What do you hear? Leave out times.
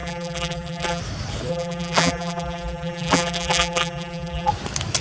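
Short-handled hand hoe chopping into dry soil.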